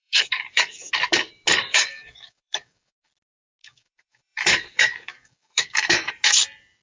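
Car jack being set under the car and worked by hand: short sharp clicks and knocks in two bursts, some with a brief ring.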